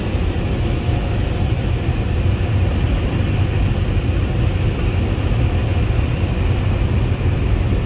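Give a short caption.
Car wash tunnel dryer blowers blowing air over the car, heard from inside the cabin.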